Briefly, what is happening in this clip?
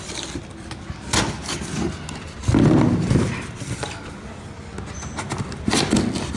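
A cardboard shipping box being opened by hand: a knife slitting the packing tape, the tape peeling and tearing off, and the box knocked and shifted, giving scattered knocks, scrapes and crackles.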